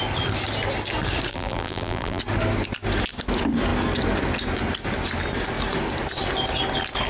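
Close-miked wet eating sounds: lips smacking and chewing, with fingers squelching through curry-soaked meat and rice. There are many short sharp clicks and crackles throughout.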